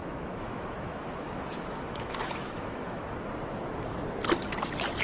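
Steady wash of moving water, then from about four seconds in a run of sharp, irregular splashes and drips as a hooked rainbow trout thrashes at the surface while being brought in.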